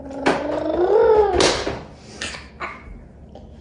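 A toddler's drawn-out wordless whine that rises in pitch and then cuts off with a sharp click about one and a half seconds in, followed by a few faint clicks.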